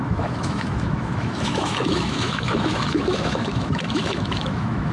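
Water splashing and sloshing as a big hooked smallmouth bass thrashes at the surface beside the boat while a landing net is worked under it. It plays over steady wind and water noise, and the splashing picks up about a second in.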